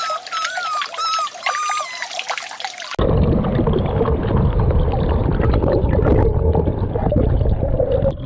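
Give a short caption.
Water running and trickling.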